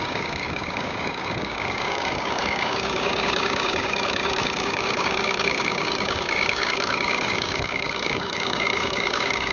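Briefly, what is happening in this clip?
Crawler bulldozer's engine running continuously as the machine pushes snow.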